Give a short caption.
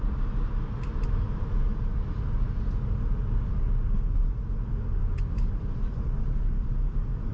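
Cabin sound of a 2024 Audi S3 on the road.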